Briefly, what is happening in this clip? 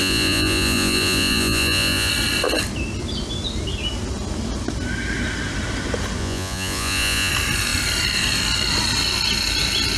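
Caterpillar 235 hydraulic excavator at work: its diesel engine runs steadily under a continuous high-pitched hydraulic whine, with occasional sharp knocks.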